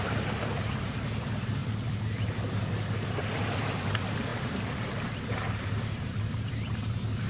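Harbour ambience: a steady low rumble across the water, with a thin, constant high-pitched whine above it that steps up in pitch just after the start and then holds.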